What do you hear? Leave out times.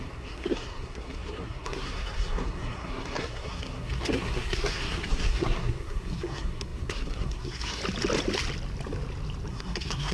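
Water splashing and sloshing at the edge of shore rocks as a hooked fish thrashes at the surface, under a steady rumble of wind on the microphone.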